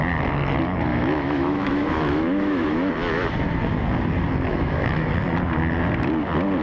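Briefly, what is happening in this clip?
Motocross bike's four-stroke engine revving hard and dropping back again and again as the rider shifts and works through the track, with other bikes' engines around it. Wind buffets the microphone, and now and then there are sharp ticks of thrown dirt.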